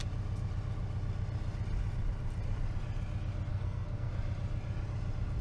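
Diesel engine idling steadily, with a short click a fraction of half a second in.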